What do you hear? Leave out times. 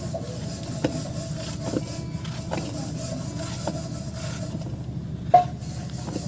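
Kitchen knife cutting through a peeled bottle gourd held over a stainless-steel bowl: repeated scraping cuts with a handful of sharp knocks, over a steady low hum.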